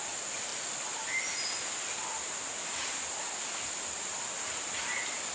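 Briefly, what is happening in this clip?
Steady high-pitched chirring of insects.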